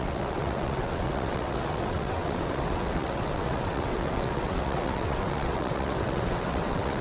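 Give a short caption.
Water rushing steadily over a river weir, a constant even roar.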